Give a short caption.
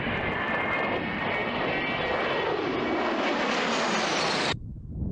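A-10 Thunderbolt II's twin TF34 turbofan engines whining loudly as the jet banks overhead, the sound sweeping lower as it passes.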